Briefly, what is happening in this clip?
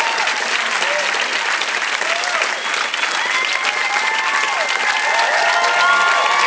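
Studio audience applauding steadily, with scattered cheers and whoops from the crowd over the clapping.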